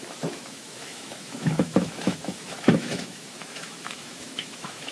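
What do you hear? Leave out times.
Domestic cat chewing on a baby rabbit's carcass and crunching its bones.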